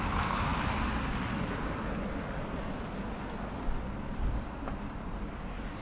Tartu, Estonia - Soundwalk from Purde street to restaurant Aparaat
DPA 4061 microphones attached to the backbag, recorded while walking. Starts from room, going outsides, on streets and entering restaurant, joining others around table.